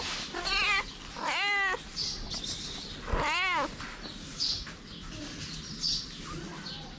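A cat meowing three times, each call arching up and falling in pitch; the first call wavers, the last is the loudest.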